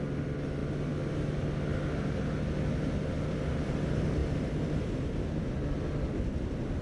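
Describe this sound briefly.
Yamaha scooter's single-cylinder engine pulling under throttle, with wind rushing past the rider.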